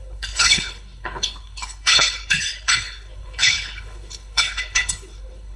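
Spoons and forks clinking and scraping against plates during a meal, about ten short, irregular strokes, two of them louder.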